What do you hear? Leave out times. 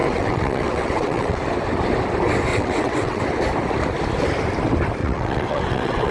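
Small lake waves washing against breakwater boulders, a steady rushing wash, with wind noise on the microphone.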